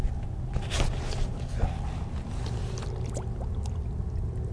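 Shallow water sloshing and trickling around a hand holding a spotted seatrout in the water, with a couple of short splashes about one and two seconds in.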